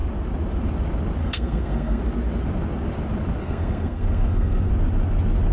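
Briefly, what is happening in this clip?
A low, steady rumble with scattered light clicks and taps from tempered-glass screen protectors being handled and pressed onto a GoPro Hero 10's screens and lens cover.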